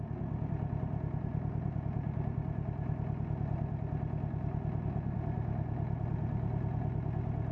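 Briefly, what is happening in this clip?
Farm Pro 2420 compact tractor's diesel engine running near idle.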